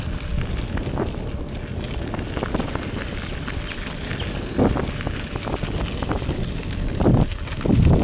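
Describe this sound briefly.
Wind buffeting the microphone as a steady low rumble.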